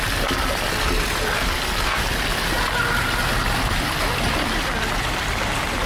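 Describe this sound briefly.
Steady rain falling, with scattered sharp drop ticks through it.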